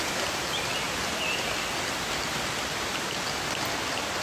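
Steady rush of falling water from a waterfall, with a few faint short high chirps over it.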